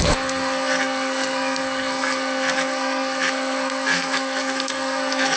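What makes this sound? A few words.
sewing machine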